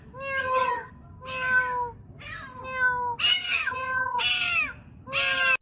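A black-and-white cat meowing over and over: about nine short meows in quick succession, each sliding down in pitch.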